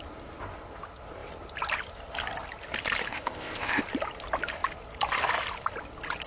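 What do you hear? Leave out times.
Irregular splashing and sloshing of hands and a hand net in a shallow, muddy puddle as fish are grabbed and scooped out.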